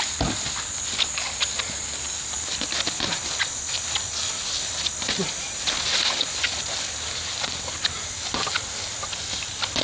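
Boxing gloves landing on gloves, arms and body in quick irregular thuds and slaps, with sneakers shuffling on grass.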